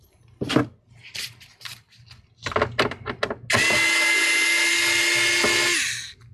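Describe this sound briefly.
Small cordless electric screwdriver backing out Phillips screws: a few clicks as it is set on the screw heads.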